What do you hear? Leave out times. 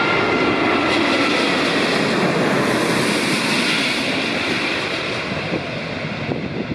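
Airbus A380 airliner's four Rolls-Royce Trent 900 turbofans on final approach.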